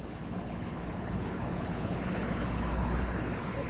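A motor vehicle passing, its engine and road noise swelling to a peak about three seconds in and then fading.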